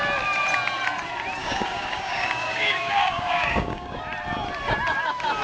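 Crowd of spectators shouting and cheering, many voices overlapping at once.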